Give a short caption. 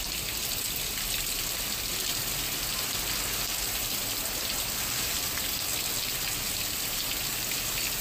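Steady hiss of falling water with fine pattering drops throughout: monsoon rainwater streaming and splashing over stone.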